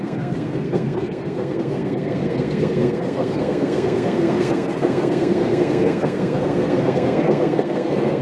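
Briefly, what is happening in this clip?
Electric commuter train pulling out of the station.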